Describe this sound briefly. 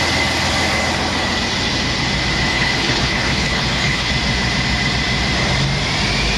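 2000 Detroit Diesel Series 60 12.7-litre inline-six turbo diesel running at a steady idle, with a high turbocharger whine over the engine sound.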